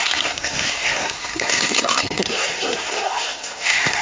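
Handling noise on a body-worn camera during a struggle: clothing rubbing and knocking against the microphone, with scuffing steps. A few brief, faint voice fragments come through from about halfway in.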